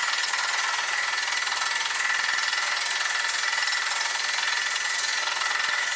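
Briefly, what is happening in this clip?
Truck-mounted well-drilling rig drilling a geothermal borehole: steady loud machine noise of the running rig and air drilling, with cuttings and spray blowing out at the wellhead.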